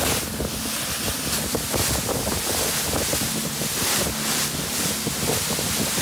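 A fast boat under way at speed: wind buffeting the microphone and water rushing in the wake, over the steady low hum of its engines.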